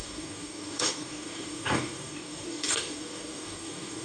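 Metal spatula knocking and scraping against a wok while stir-frying rice, three strikes about a second apart, over a steady low hum.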